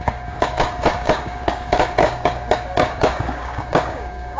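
Paintball markers firing, a rapid uneven string of sharp pops, well over a dozen shots in about four seconds, stopping near the end.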